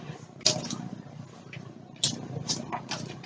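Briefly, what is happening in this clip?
Hand trigger spray bottle spritzing detangler onto hair in a series of short sprays, about eight, unevenly spaced, to saturate it before detangling.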